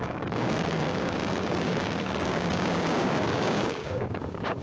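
Wind rushing over a phone's microphone on a moving Suzuki motorcycle, with the bike's engine running underneath. The wind eases slightly near the end.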